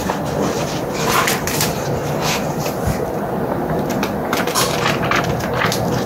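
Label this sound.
book pages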